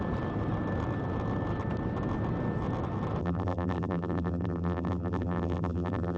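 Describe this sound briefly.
Cabin noise of an Airbus A320 climbing after take-off, heard from a window seat over the wing: a steady roar of the jet engines and the air rushing past.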